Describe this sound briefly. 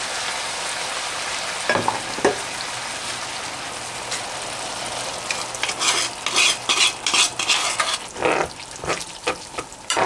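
Beef, green onion and boiled spaghetti sizzling in a nonstick frying pan, the sizzle slowly fading.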